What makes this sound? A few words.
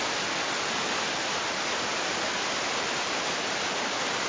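rocket engine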